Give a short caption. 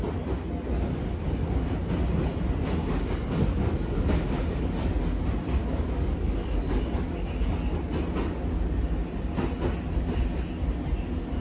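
Odakyu 8000 series electric commuter train running at speed, heard from inside the passenger car: a steady low rumble of wheels on rail, with scattered sharp clicks from the rail joints.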